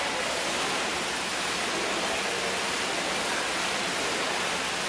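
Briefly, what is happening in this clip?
Steady rushing, splashing water as dragon boat paddles churn the pool water during a hard paddling interval, with no single stroke standing out.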